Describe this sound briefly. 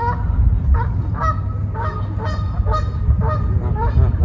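Canada geese honking.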